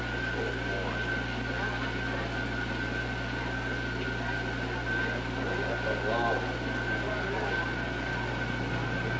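Steady low electrical hum with a thin, steady high whine held over it, the whine cutting off at the very end, under faint murmured voices.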